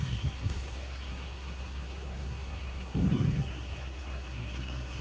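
Kubota MU4501 tractor's four-cylinder diesel engine running steadily under load as it pulls a rotavator through flooded mud, with two louder low swells, one near the start and one about three seconds in.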